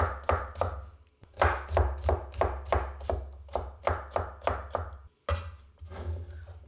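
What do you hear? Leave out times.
Chef's knife dicing cucumber on a wooden cutting board.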